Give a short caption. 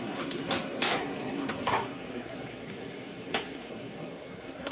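Metal utensils clacking and scraping on a hot cooking surface while eggs and other food fry and sizzle, with a steady machine hum underneath.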